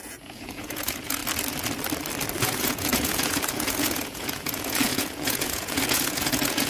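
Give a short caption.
A small motorised vehicle rolling along a gravel road: a steady motor hum under the crunch and crackle of wheels on gravel.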